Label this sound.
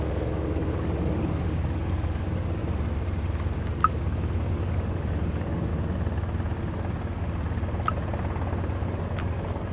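light aircraft engine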